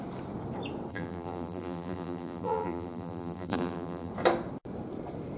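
Low room tone with faint fingers-on-metal handling noise from a spark plug and its copper washer, and one short, sharper click about four seconds in.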